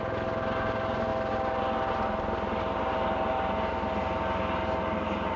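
Lava fountains at the Fagradalsfjall eruption spouting and spattering from a lava lake, making a loud, continuous rumble. A faint steady whine of several pitches runs underneath.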